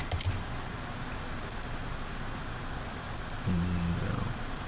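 Computer keys tapped quickly at the very start, then soft mouse clicks, two quick pairs about a second and a half apart, over quiet room tone. A brief low hum comes about three and a half seconds in.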